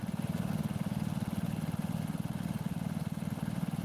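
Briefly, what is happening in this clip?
Briggs & Stratton 3 hp small single-cylinder petrol engine running steadily with a fast, even firing beat. It is running on E10 petrol and not running that well.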